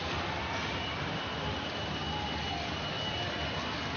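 Steady hum and hiss of an inclined moving walkway running in a shopping mall, with the mall's background noise and a faint high steady whine through the middle.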